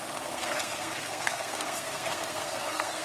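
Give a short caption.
Steady running water, an even trickling hiss with no break.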